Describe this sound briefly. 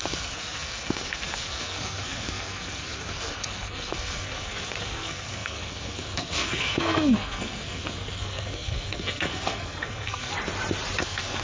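Hamburger patties deep-frying in a large pot of hot oil.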